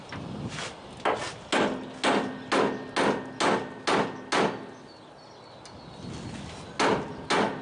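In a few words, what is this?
hammer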